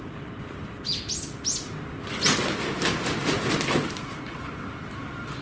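Steller's sea eagle beating its wings on its perch: a quick run of whooshing wingbeats lasting about a second and a half. Just before, three short high rising chirps.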